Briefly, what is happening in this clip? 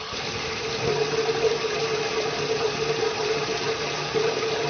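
Water running and splashing.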